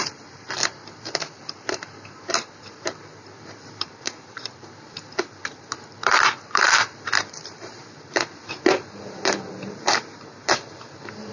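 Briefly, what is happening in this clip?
Slate pencils bitten and chewed between the teeth.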